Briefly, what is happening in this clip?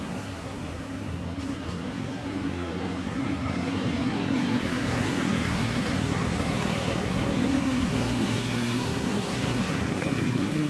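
An Emirates Boeing 777's twin turbofan engines at takeoff thrust.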